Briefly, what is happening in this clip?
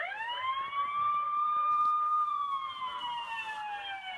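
A siren-like wailing tone.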